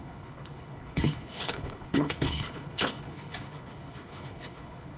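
Workbench handling noise: a quick run of sharp knocks and clattering clicks as a plastic model part and a plastic glue bottle are handled and set down, the loudest three about one, two and three seconds in.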